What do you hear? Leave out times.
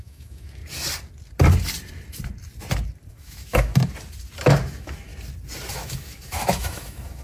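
Scattered sharp metal knocks and clinks as the brake ring of a Laycock D-type overdrive is pried off and its parts are handled in the housing.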